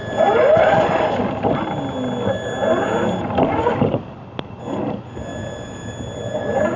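Traxxas Summit 1/10-scale RC rock crawler's electric motor and gearbox whining, the pitch sliding up and down with the throttle as it climbs over a snowy rock, with a few sharp knocks from the drivetrain and tyres. It runs for about four seconds, eases off, then whines again briefly near the end.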